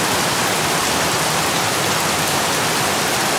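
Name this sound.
rain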